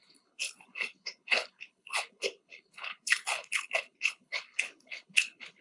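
Close-miked chewing of a bite of crispy breaded, deep-fried fish fillet: a string of short, crisp crunches, about two to three a second, starting just under a second in.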